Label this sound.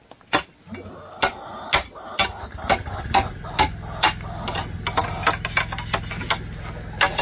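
tool strikes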